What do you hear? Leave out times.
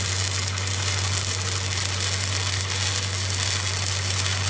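Shielded metal arc (stick) welding.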